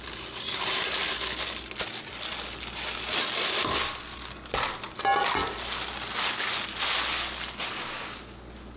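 Clear plastic bag crinkling and rustling as a rice cooker's nonstick inner pot is unwrapped from it. There are a couple of light knocks about halfway through and a brief squeak just after. The rustling dies away near the end.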